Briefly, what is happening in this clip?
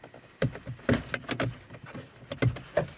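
Irregular plastic clicks, snaps and rattles as wiring-harness connectors are unplugged from the back of a car radio head unit, with handling knocks from the unit itself.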